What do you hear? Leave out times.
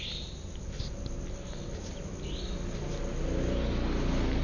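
A cat eating rice and food close to the microphone, with small chewing clicks.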